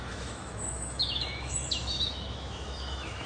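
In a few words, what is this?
birds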